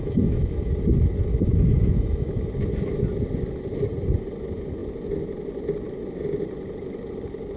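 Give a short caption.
A car driving with wind rumbling on the microphone of a camera mounted outside on the car, over the engine and tyre noise.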